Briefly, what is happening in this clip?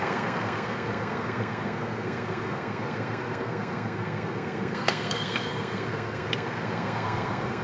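Steady fan-like blowing hiss, with a few small sharp clicks of metal tools on the circuit board.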